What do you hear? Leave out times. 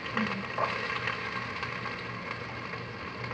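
Diced onions sizzling and crackling in hot oil in an aluminium pot on a gas stove, over a steady low hum.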